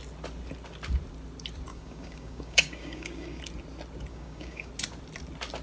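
A person biting into and chewing fruit, with a wet, noisy bite at the very start and a few sharp clicks from the mouth along the way.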